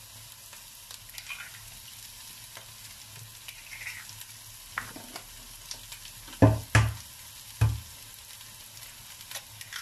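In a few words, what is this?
frying pan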